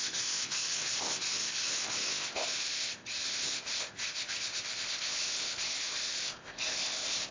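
Aerosol spray-paint can hissing in long passes, broken by a few short pauses between sprays.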